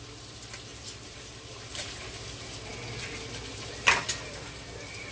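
Eggs being cracked against a glass mixing bowl: a sharp double tap of shell on the rim about three and a half seconds in, with a few lighter clicks. Underneath is the faint, steady sizzle of bacon frying.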